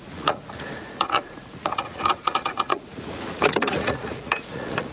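Steel wrenches clicking and clinking against the jam nut and tension bolt on a snowmobile's chain case as the jam nut is loosened to adjust chain tension: a run of short, irregular metal clicks, some ringing briefly.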